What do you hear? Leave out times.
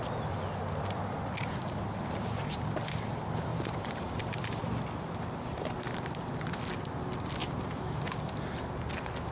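Footsteps on a gritty rock trail.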